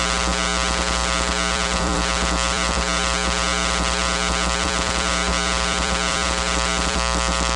INTERFERENCE, LOST SIGNAL, STATIC 02
Static produced from pointing a vintage dynamic microphone to a laptop's AC adapter while plugged to the mains.
Microphone: AIWA DM-65
SESFX ID: 645319.
fuzz, noise, static